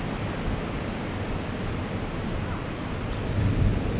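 Steady rushing noise of wind and sea surf on a sandy beach, with a low rumble running through it.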